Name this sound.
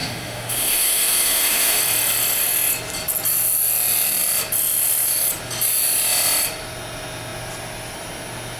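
wood lathe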